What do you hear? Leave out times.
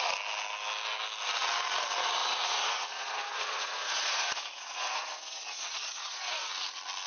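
Small two-stroke pocketbike engines buzzing at high revs, their pitch rising and falling again and again as the riders accelerate out of corners and brake into them.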